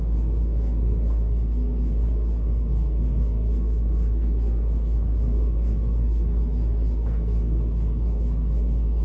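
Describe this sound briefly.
Soft scratching of a paintbrush stroking paint onto the bare wood of a small birdhouse, over a steady low hum.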